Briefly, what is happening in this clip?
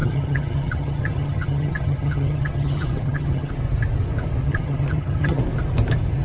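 A car's engine and tyre rumble heard from inside the cabin as it rolls slowly.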